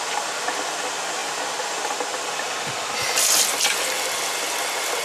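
Kitchen faucet running a steady stream of water onto freshly blanched pears in a speckled enamel pot in the sink, cooling them to stop the cooking; a brief louder splash comes about three seconds in.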